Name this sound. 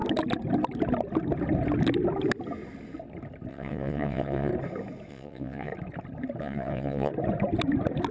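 underwater bubbles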